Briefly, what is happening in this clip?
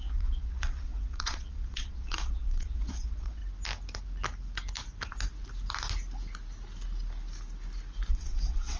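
Two guinea pigs biting and chewing a dry pressed treat held in a hand: soft nibbling.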